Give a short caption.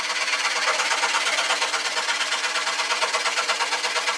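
Switzer 16-inch 125 W scroll saw at its slow setting, its reciprocating blade cutting into a thick piece of wood.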